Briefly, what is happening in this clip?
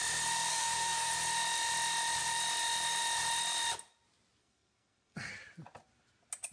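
Pneumatic air ratchet running steadily as it turns the screw of a scissor jack used as a transmission hoist, a loud, even whine.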